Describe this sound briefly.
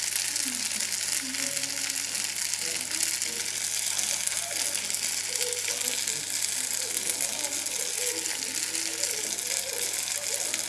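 Sliced sausages frying in a pan: a steady sizzling hiss.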